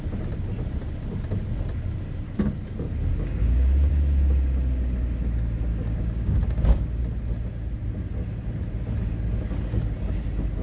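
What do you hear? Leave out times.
Car engine and road noise heard from inside the cabin while driving.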